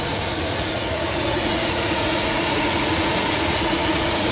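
Steam hissing steadily from a fired fire-tube boiler under pressure, a loud even rush with a faint low hum underneath.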